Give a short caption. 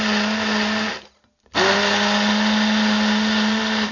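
Electric immersion (stick) blender pureeing sliced banana in a glass beaker.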